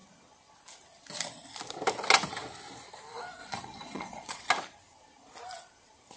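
Handling noise of a coiled electrical cord being pushed into a camper's exterior storage compartment: scattered knocks and clicks, busiest about one and a half to two and a half seconds in, with a sharp click about four and a half seconds in.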